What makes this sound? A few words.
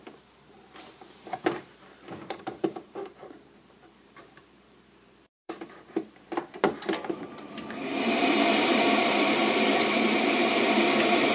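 boiler fan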